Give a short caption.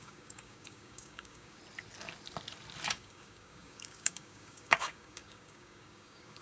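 Dull knife cutting into a raw whole chicken around the breastbone: scattered soft wet squishes and small crunches of cartilage at irregular intervals.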